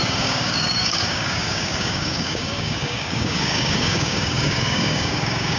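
Motorcycle engine running steadily while riding, heard from the pillion seat, with road and wind noise.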